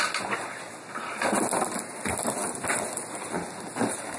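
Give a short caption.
Rustling and bumping of a fabric lampshade being handled and pulled over a toddler's head.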